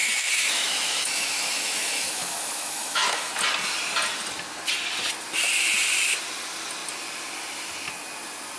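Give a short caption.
Automatic two-colour pad printer running through its print cycle.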